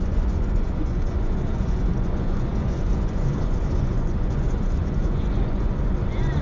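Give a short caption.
Vehicle driving at speed on an asphalt highway: a loud, steady low rumble of road, engine and wind noise.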